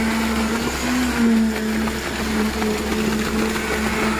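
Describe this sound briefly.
Handheld electric concrete vibrator running in fresh concrete, a steady motor whine that wavers and dips in pitch now and then, over a low steady machinery drone from the concrete pump.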